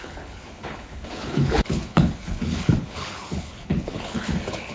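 Someone handling a backpack and walking across a floor: rustling, a few light knocks and soft footsteps, starting about one and a half seconds in.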